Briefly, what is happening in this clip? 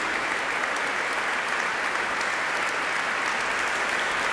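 Large audience applauding steadily in a reverberant cathedral, a dense unbroken clapping.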